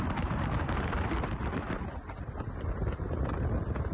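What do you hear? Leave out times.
Wind buffeting the microphone over a steady low rumble of road traffic.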